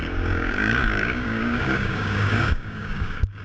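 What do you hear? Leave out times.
Motocross dirt bike engine revving up and easing off again and again while ridden hard on a dirt track, with wind rushing over a helmet-mounted microphone. The throttle briefly shuts off several times.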